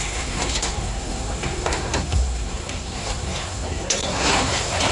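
Dry noodle sticks clicking and ticking against a steel pot's rim as they are tipped into boiling water: scattered light clicks, one sharper near the end.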